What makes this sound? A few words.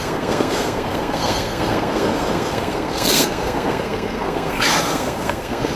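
bicycle tires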